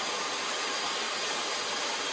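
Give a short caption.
DeWalt jobsite table saw cutting through a taped-together stack of cedar blanks, pass after pass.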